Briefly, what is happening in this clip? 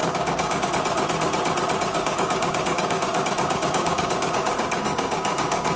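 CNY E900 portable embroidery machine stitching a design: the needle runs at a fast, even rate while the embroidery unit moves the hoop under it.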